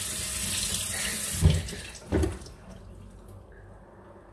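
Kitchen tap running into a stainless-steel sink, with two dull thuds about one and a half seconds in, after which the running water stops.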